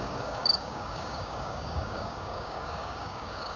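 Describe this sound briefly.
A bicycle rolling along a trail, with a steady hum of tyre and air noise.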